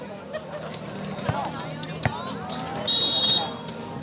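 Spectators chattering around an outdoor volleyball court, with two sharp knocks partway through, then a short, steady referee's whistle blast about three seconds in, the signal for the serve.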